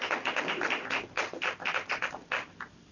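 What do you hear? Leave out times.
A small audience applauding.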